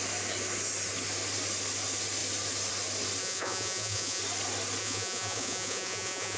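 Steady hiss of running air machinery with a low hum under it, and one sharp click a little before the middle.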